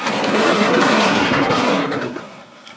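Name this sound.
sliding blackboard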